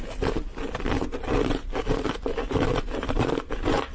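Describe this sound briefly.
Ice coated in matcha powder being crunched and chewed in the mouth, a dense, unbroken run of sharp crackling crunches.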